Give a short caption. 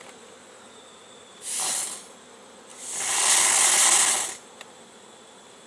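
Burgess propane insect fogger being pumped, each stroke sending a loud hissing burst of oxalic acid fog into the beehive entrance.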